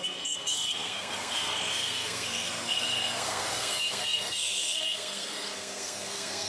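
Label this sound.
vehicle engine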